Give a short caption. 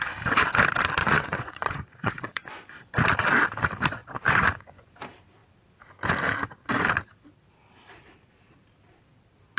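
Handling noise and metal clinking, clattering and scraping as the camera is repositioned and hand tools are moved about.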